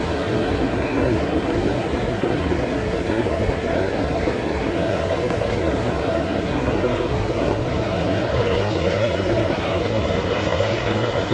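Boeing 787 Dreamliner's GEnx jet engines at low taxi thrust as the airliner taxis, a loud steady rushing hum. A higher whine comes in near the end as the engine nacelle turns toward the listener.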